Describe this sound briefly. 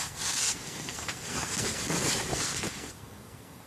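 Clothing and fabric rustling from handling.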